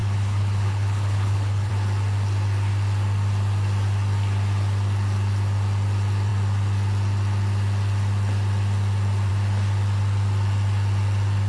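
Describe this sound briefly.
Steady low mechanical hum of aquarium pumps running, unchanging in pitch and level, over a light hiss of circulating water.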